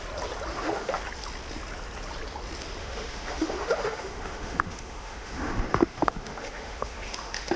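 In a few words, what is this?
river water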